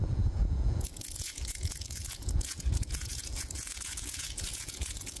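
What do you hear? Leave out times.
Plastic sweets packaging crackling and crinkling as a bag of Kismi Gold toffees is handled, opened and rummaged in.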